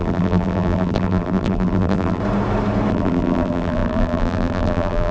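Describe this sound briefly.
Porsche 986 Boxster S flat-six engine heard from inside the race car's cabin, pulling hard with its pitch rising through the gears and dropping back at each upshift.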